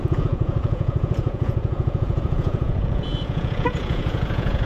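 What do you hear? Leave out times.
A vehicle on the move: steady engine and road noise with a deep rumble.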